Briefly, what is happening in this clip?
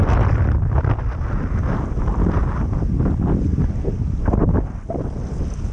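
Wind buffeting the microphone of a camera carried on a foiling stand-up paddleboard, with water rushing and splashing.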